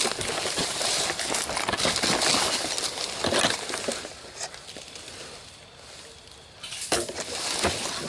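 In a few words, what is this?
vegetation rustling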